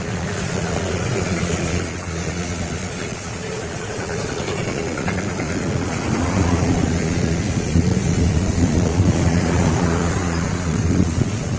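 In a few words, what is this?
freight train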